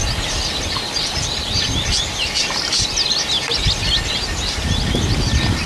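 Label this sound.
birds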